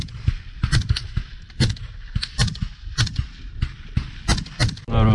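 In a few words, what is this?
gunfire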